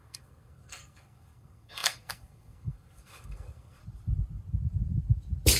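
Homemade single-shot 6mm-223 bolt-action rifle: a few metallic clicks as the bolt is closed on a round, a low rumble, then one rifle shot near the end whose report rings on with a long echo.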